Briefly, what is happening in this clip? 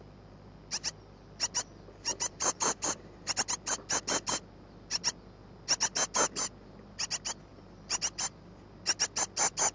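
Great tit nestlings begging for food.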